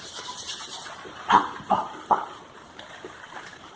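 Hands rubbing aftershave splash between the palms, then patting it onto the face: a brief rustle at first, then three short soft pats about half a second apart in the middle.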